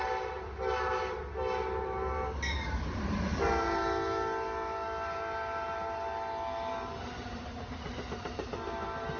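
Amtrak P40DC locomotive's air horn sounding three short blasts as it approaches, then a long blast at a lower pitch after the locomotive rushes past about three seconds in. The passenger cars then rumble and clatter by on the rails, and the horn sounds again near the end.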